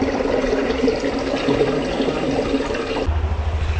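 Water running steadily in a flood-swollen ditch, an even rush. About three seconds in it breaks off abruptly into a low, steady rumble.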